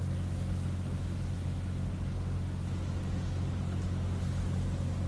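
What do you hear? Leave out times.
Steady low background hum, even throughout, with no distinct events over it.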